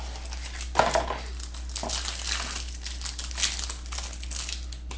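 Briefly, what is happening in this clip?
Clear plastic wrapping from a pack of football trading cards crinkling and rustling in irregular bursts while the cards are handled, over a steady low hum.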